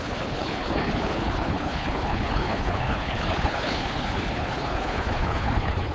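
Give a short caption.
Small waves washing and breaking over a rocky shore, a steady surf wash, with wind buffeting the microphone.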